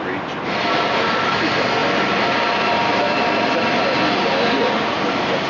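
A reporter's question, faint and off-microphone, over a steady mechanical noise with a faint whine in it that swells in about half a second in and holds.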